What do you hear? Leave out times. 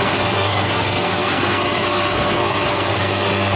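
1325 CNC router with a vacuum table running: a steady noisy machine drone with a humming tone.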